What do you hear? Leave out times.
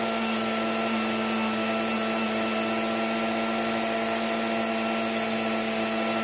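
An electric motor runs steadily at high speed with a constant whine.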